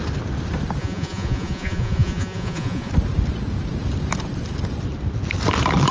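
Catfish being grabbed by hand as it wriggles: faint scattered clicks and rustling, then a quick flurry of sharp clicks and scrapes near the end.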